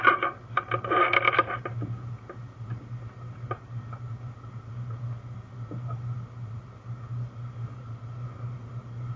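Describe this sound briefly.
Heavy steel tie-down chain clanking and rattling against a bulldozer's track in several short spells, over a steady low hum.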